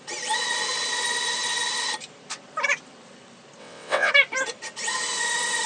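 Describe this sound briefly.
Cordless drill boring into the thin stainless steel shell of an empty fire extinguisher, run in about seven short bursts that start and stop. Each burst carries a steady high whine from the bit cutting the steel, with a few short squeaks between runs.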